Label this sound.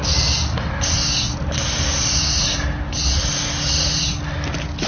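spray paint can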